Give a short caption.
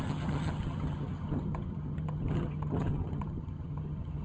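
Car interior noise while driving slowly on a wet, slushy road: steady engine and tyre noise that cuts in after a moment of silence.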